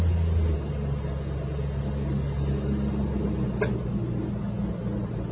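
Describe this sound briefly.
Suzuki Every Wagon (DA64W) kei van on the move, heard from inside the cabin: a steady low engine hum with road noise.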